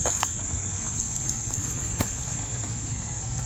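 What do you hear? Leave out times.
Steady, high-pitched chorus of summer insects trilling without a break.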